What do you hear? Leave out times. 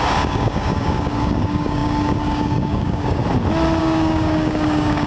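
Suzuki sport bike's engine being ridden hard on track, with wind rushing past.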